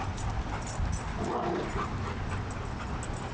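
Dogs vocalizing during play: two short calls, one at the start and another about two seconds later, over a low steady rumble.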